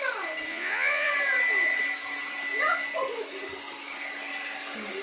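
Hand-held hair dryer blowing steadily, with a small dog whining four times over it in rising-and-falling calls.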